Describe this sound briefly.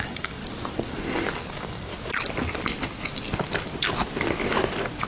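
Close-miked eating sounds: a woman chewing a forkful of food, with scattered sharp wet clicks and smacks from her mouth.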